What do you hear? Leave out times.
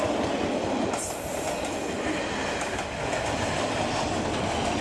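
A D20E diesel locomotive passes close by.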